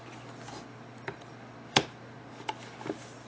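A handful of light clicks and taps from hands handling a small DXG camcorder, working at the battery cover on its underside. The loudest click comes about one and a half seconds in.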